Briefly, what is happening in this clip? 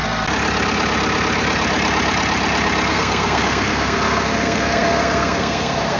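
County 764 tractor's diesel engine running steadily, heard from the driver's seat.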